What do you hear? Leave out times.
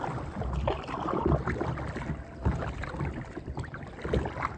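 Water splashing and lapping against a plastic paddleboard hull in irregular small splashes, as it is paddled across choppy water. Wind rumbles on the microphone.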